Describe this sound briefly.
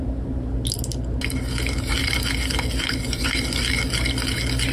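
Wooden spoon stirring a soy-sauce seasoning in a glass bowl.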